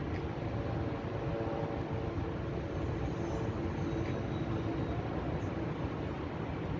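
Horseshoe Falls at Niagara: a steady, deep rushing roar of heavy falling water, unchanging throughout.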